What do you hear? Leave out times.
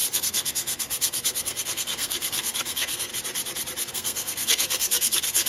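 Hand-sanding a carved mahogany knife handle with a folded piece of sandpaper.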